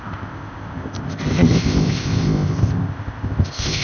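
Wind buffeting the microphone: a gusty low rumble that builds about one and a half seconds in, with a hiss over it.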